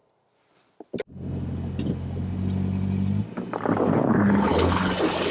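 Subaru XV Crosstrek's flat-four engine running: a couple of clicks about half a second in, then a steady low hum, giving way about halfway through to a louder rushing noise.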